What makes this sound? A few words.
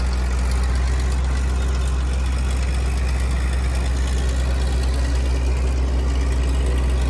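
bulldozer engine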